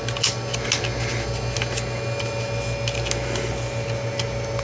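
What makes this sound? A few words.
laptop parts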